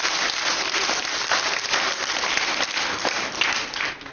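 Live theatre audience applauding, a dense patter of many hands clapping that dies away near the end.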